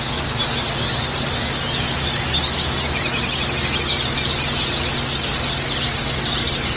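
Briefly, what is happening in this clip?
A flock of white-eyes (Zosterops, pleci) chirping and singing together in a dense, continuous chatter of quick high notes.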